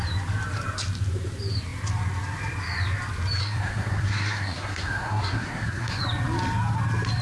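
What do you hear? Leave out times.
Domestic pigeons cooing over and over, with short high chirps of small birds throughout.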